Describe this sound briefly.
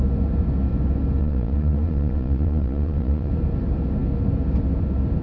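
Airbus A319 cabin noise in the climb after take-off, heard from a window seat over the wing: the jet engines and rushing air make a steady, loud, deep roar, with a constant hum of several steady tones from the engines.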